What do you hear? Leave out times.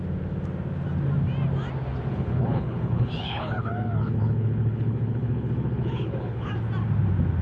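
Ford GT's V8 engine running steadily at low revs as the car creeps along, a low, even engine note.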